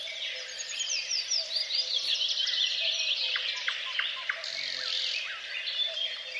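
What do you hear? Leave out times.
Many songbirds singing at once in a dense chorus of quick chirps and trills, over frogs croaking steadily underneath.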